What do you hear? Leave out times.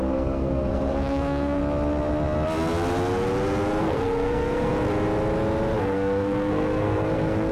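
Sport bike engine at full throttle.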